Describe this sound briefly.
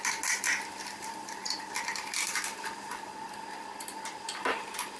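Small screwdriver driving screws into a plastic instrument case, with faint, scattered clicks and scrapes of the driver and the case being handled.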